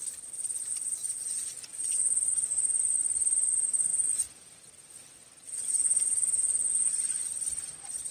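Insects chirring in a steady high-pitched trill, which stops for about a second midway.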